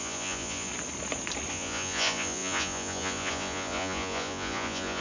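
Mountain bike rolling along a dirt trail: a low rumble with scattered small crackles and clicks of tyres over gravel and twigs, and one sharp click about one and a half seconds in.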